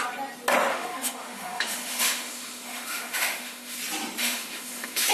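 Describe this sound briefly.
Cleaver chopping softshell turtle meat on a hard chopping surface.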